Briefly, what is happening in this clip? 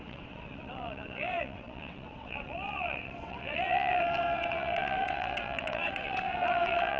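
Voices of people talking around the tennis courts, heard over the courts' open-air sound.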